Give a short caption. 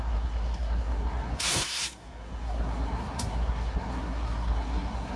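BNSF diesel freight locomotives passing close by.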